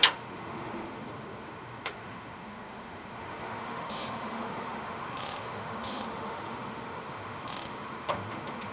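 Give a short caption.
Scattered short metallic clicks from a GearWrench 120XP ratcheting wrench on a lock nut.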